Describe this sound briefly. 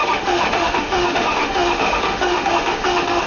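Freshly swapped straight-six engine in a BMW E46 330i cranking on the starter in a long, steady attempt to start, with a fast, even pulse. The crew take its reluctance to fire for air still in the fuel system.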